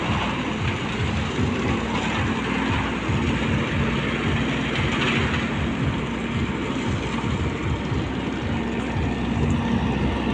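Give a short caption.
Engine of an Ajax Argo 2500 self-loading concrete mixer running steadily while the mixer discharges concrete down its chute.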